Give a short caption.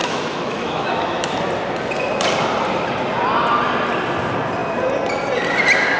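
Badminton rackets striking a shuttlecock in a rally, sharp irregular hits ringing out in a large, echoing sports hall over steady background chatter of players' voices.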